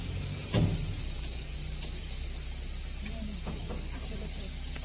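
Steady high drone of a chorus of forest insects such as crickets or cicadas, with a single sharp knock a little under a second in.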